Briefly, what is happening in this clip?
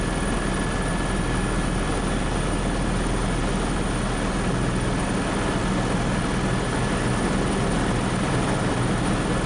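Helicopter in flight, heard from inside the cockpit: steady engine and rotor noise with a high, steady whine over it.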